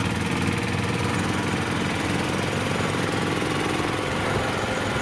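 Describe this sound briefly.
Small engine of a homemade low-pressure-tyre swamp buggy running under load as it churns through bog, its pitch wavering a little.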